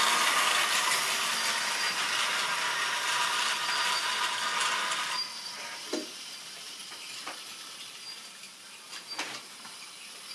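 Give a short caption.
Model railway goods train running on sectional track: a steady whirring rattle of motor and wheels.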